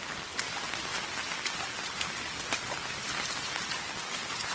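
Rain falling on pavement and standing water: an even hiss with scattered sharp drop ticks.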